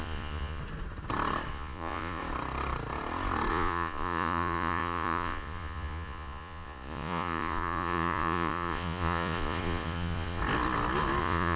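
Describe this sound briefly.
Yamaha YZ450F four-stroke single-cylinder dirt bike engine being ridden hard, revving up and backing off again and again through the gears.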